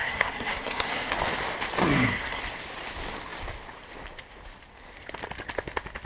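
Leafy branches and brush swishing and rustling as a person pushes through dense undergrowth, with two short, low, falling grunt-like sounds in the first half. Twigs crack and dry leaf litter crunches underfoot with quick snaps in the second half.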